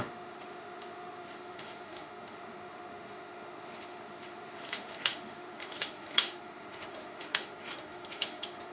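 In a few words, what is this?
welder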